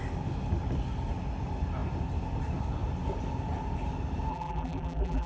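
Siemens C651 metro train running at speed, heard from inside the carriage: a steady low rumble of wheels on rail with a constant whine and a few faint clicks.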